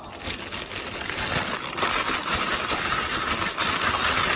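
Plastic zip-top bag crinkling as a piece of fish is put in and shaken in flour to coat it, the shaking getting louder about two seconds in.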